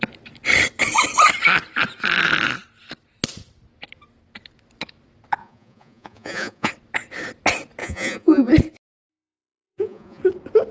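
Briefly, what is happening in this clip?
A recorded voice message played back on a phone: a person's non-speech vocal noises mixed with many sharp clicks, in ragged bursts.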